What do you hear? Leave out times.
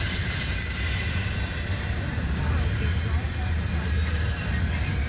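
Double-stack intermodal freight train's loaded well cars rolling past at close range: a loud, steady rumble of steel wheels on rail, with high-pitched wheel squeal that comes and goes.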